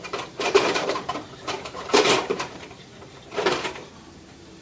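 Hands rummaging through Nerf ammo in a plastic storage bin: a few short bursts of rattling and rustling.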